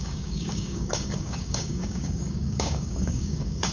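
A sepak takraw ball being kicked back and forth between players: a sharp smack about once a second, four or five in all, one of them fainter.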